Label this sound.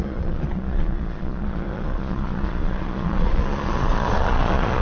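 car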